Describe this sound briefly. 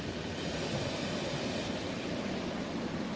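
A locomotive-hauled test train approaching along the line, first heard as an engine drone whose pitch rises briefly.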